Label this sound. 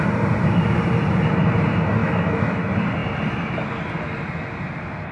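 freight train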